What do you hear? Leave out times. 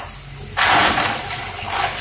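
Wooden house being torn down by an excavator.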